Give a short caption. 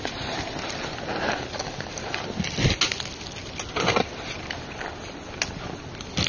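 Shovel blade scraping and crunching into dry, stony soil as earth is dug out and thrown, in uneven strokes.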